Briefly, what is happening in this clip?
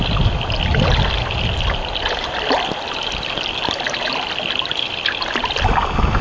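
Water trickling and dripping off canoe paddles as they dip and pull through the water, with irregular low rumbles now and then.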